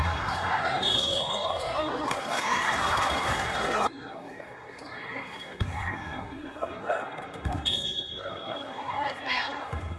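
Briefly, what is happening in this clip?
A basketball dribbled on a hardwood gym floor, bouncing again and again.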